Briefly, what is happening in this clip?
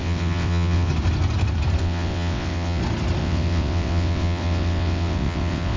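Small motorboat's engine running steadily, heard from aboard the boat.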